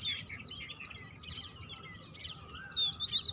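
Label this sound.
bird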